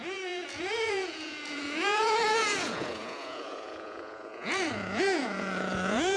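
Losi 8IGHT-T 1/8-scale nitro truggy's glow engine revving up and down as it drives: quick throttle blips, a longer rise to a high note about one and a half seconds in, two more blips about four and a half seconds in, dropping briefly to idle before revving up again near the end.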